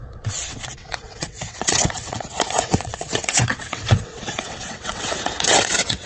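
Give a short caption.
Paper wrapping and tape being pulled open by hand.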